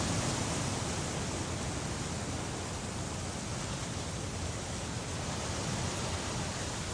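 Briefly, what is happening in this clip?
Sea surf heard from a cliff top: a steady wash of breaking waves that slowly swells and eases.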